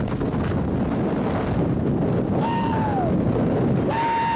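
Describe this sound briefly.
Strong wind buffeting the microphone.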